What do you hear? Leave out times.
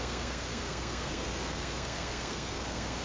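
Loud, steady static hiss like white noise.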